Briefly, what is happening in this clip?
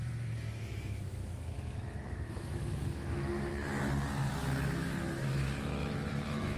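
Several small racing motorcycles lapping, their engines revving up and down through the gears as they accelerate and brake.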